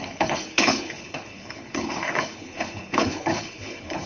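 Metal slotted spoon scraping and clinking against a steel kadai while fox nuts are stirred in hot oil: uneven strokes, about three a second.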